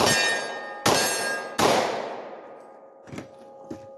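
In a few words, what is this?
pistol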